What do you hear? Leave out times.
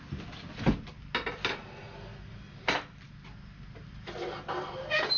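Cardboard box and packaging handled as a sliding miter saw is lifted out and set down on a concrete floor: a string of knocks, rattles and clicks.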